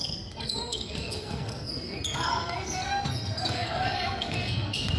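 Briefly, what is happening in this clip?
Basketball game in an echoing gym: a ball bouncing on the hardwood court amid scattered shouts and calls from players and spectators.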